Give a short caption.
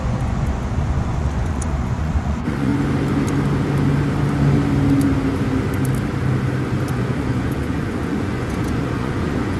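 Steady low mechanical hum of workshop background noise, with a few faint light clicks as new rocker arms are set by hand onto the valves and lash adjusters of the Jeep 3.6 V6 cylinder head.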